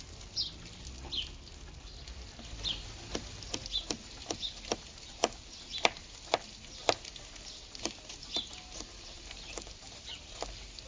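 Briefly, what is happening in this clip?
Diced potatoes frying in a pan over a small wood-burning camp stove: a low sizzle broken by frequent sharp, irregular pops and crackles.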